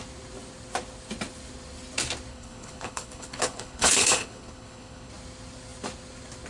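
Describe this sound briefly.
Irregular clicks and clacks of a disassembled Brother laser printer's plastic and sheet-metal parts being handled and fitted by hand.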